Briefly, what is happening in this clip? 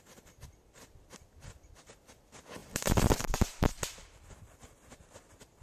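Thrown firecrackers going off on the ground: scattered small crackles as the fuses burn.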